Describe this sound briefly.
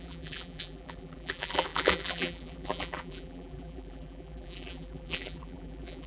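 Lipstick packaging being opened by hand: several short, irregular bursts of crinkling and tearing.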